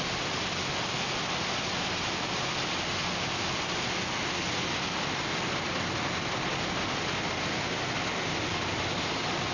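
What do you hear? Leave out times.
Steady rushing and splashing of a steamboat's stern paddlewheel churning river water, mixed with the running of its compound steam engine.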